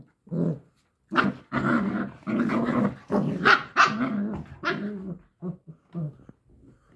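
Play growls and barks from an adult dog and a puppy wrestling. A rapid string of them builds about a second in, is loudest in the middle, and thins to a few short growls near the end.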